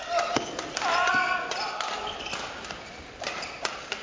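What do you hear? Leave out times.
Players' court shoes squeak and thud on the badminton court floor, with scattered sharp taps.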